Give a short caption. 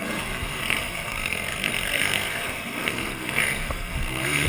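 Dirt bike engine revving up and down as it is ridden hard along a rough trail, its pitch rising and falling with the throttle. A few sharp knocks from the bike hitting bumps.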